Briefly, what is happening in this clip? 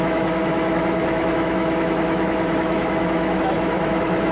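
Yanmar AW82GV rice combine harvester's diesel engine running steadily while its unloading auger discharges rice grain.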